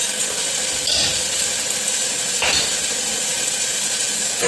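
Tomatoes and chillies frying in a pan with a steady sizzle, while a spoon stirs them and clatters against the pan four times.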